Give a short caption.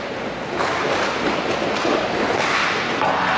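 Inline hockey play on a plastic sport-tile rink: skate wheels rolling and scraping.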